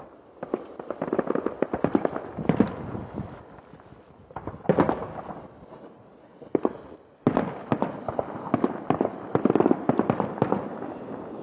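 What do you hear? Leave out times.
Aerial fireworks going off in close volleys: sharp bangs and crackles, each trailing off in a rolling echo, with brief lulls between salvos.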